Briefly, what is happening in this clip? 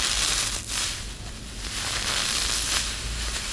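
Hands crushing a crispy soap ball wrapped in pink metallic tinsel.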